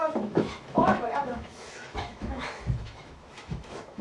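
A boy's voice speaking briefly, twice in the first half, then a few light knocks and thumps from footsteps and handling on an aluminium loft ladder.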